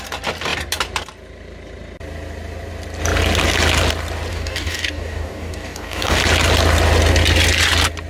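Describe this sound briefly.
Hard black plastic cracking and snapping under a car tyre in several bursts of rapid crackling. Later come two longer stretches of dense crushing noise as plastic bottles of coloured slime are flattened under the wheel.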